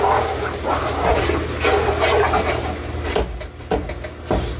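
Wooden spoon stirring a bubbling cream sauce in a stainless steel frying pan. Irregular wavering sounds come for the first three seconds, then the spoon knocks sharply against the pan three times.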